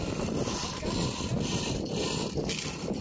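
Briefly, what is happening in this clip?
Fishing boat's engine running with a steady rumble, with water splashing against the hull where a hooked shark thrashes alongside.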